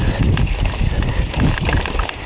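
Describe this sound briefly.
Cyclocross bike clattering over rough grassy ground, with frequent irregular clicks and knocks from the frame and chain. Wind buffets the microphone in a low rumble that swells and dips throughout.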